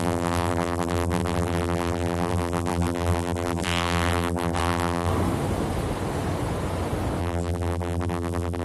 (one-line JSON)
{"title": "Binckhorst, L' Aia, Paesi Bassi - Wind in the conifers", "date": "2013-03-25 13:45:00", "description": "Wind in the conifer needles and some traffic in the background. Recorded with Zoom H2n in mid/side mode.", "latitude": "52.07", "longitude": "4.34", "altitude": "2", "timezone": "Europe/Amsterdam"}